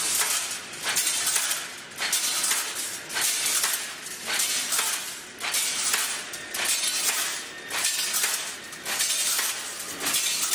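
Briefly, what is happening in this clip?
Double-hopper welded wire mesh machine running.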